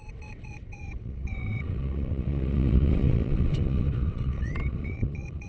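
Paraglider's variometer beeping about four times a second, the climb signal in rising air; it stops about half a second in and comes back near the end after a short rising tone. Wind rushing over the microphone underneath, strongest around the middle.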